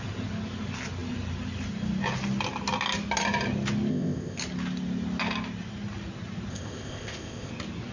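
Chicken frying in a pan of bubbling oil over a wood fire, with a cluster of metallic clinks and knocks about one and a half to three and a half seconds in and a couple more shortly after. A steady low hum runs underneath.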